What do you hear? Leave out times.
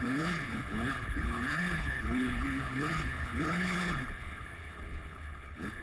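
Kawasaki KX100 two-stroke dirt bike engine ridden hard, its pitch climbing and dropping over and over as the throttle opens and shuts.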